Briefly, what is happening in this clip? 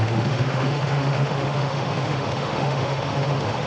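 Commercial planetary mixer with a wire whisk whipping eggs and sugar in a large steel bowl. A few metal knocks come first.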